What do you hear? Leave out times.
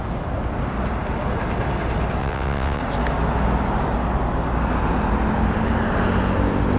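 City road traffic with tyre and engine noise, growing louder as a city bus draws close.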